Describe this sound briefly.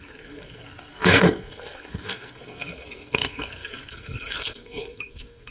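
Sporadic clinks and knocks of cookware and utensils being handled.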